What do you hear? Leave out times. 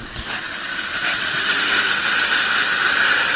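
A 4x4 SUV's engine revving as it ploughs through deep mud and water, its tyres churning.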